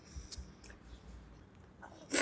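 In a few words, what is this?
cucumber crunch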